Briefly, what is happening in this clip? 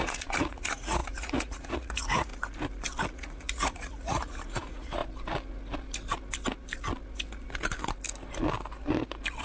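Thin slivers of ice bitten and crunched between the teeth, a dense run of sharp crackling crunches, over a steady low hum.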